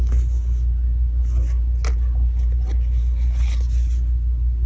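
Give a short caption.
Die-cut paper and vinyl stickers being handled and shuffled by hand: soft rustles with a few light clicks as the stickers are slid and tapped against each other, over a steady low hum.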